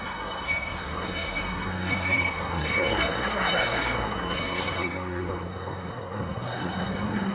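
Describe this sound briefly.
Wooden tongue depressor drying and polishing drum machines running.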